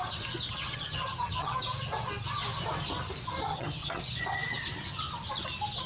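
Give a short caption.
Chickens clucking with constant high, rapid chirping behind them and scattered short knocks.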